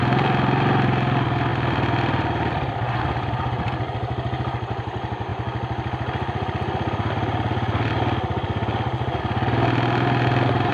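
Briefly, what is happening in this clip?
Motorcycle engine idling with an even beat.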